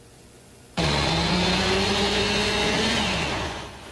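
Chainsaw running at high speed through a downed tree trunk. It starts suddenly about a second in, its pitch climbs slowly, then drops off near the end.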